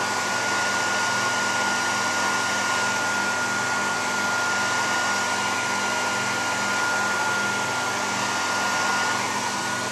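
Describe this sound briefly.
Handheld hair dryer running steadily, blowing through a kitchen strainer used as a diffuser, with a steady high whine over the rush of air.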